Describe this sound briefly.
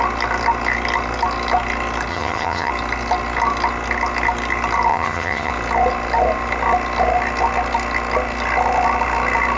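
J/B two-stage vacuum pump running while pulling a deep vacuum.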